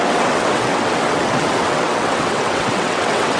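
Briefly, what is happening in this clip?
Steady rushing sound of sea surf with no distinct breaks, swelling slowly and easing a few times.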